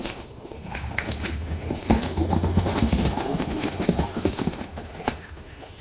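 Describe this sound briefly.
Live spiny lobsters handled in a cardboard box, their shells and legs making many irregular clicks and scratches against the cardboard and each other, with some water splashing in a plastic tub.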